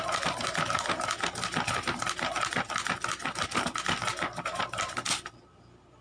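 A wad of paper banknotes flapped rapidly back and forth as a hand fan: a fast run of papery flaps and rustles that stops abruptly about five seconds in.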